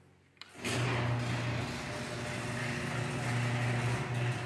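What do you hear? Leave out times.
Electric garage door opener raising the door.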